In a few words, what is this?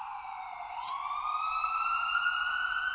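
siren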